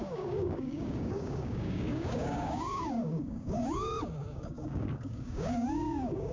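Brushless motors and propellers of a 5-inch FPV quadcopter whining, the pitch swooping up and down about four times as the throttle is punched and eased, over a rush of air.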